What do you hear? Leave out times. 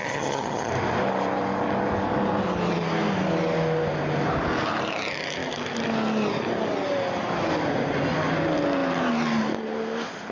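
Racing cars' engines as several cars pass one after another, the pitch falling as each goes by and rising again as they rev and accelerate away.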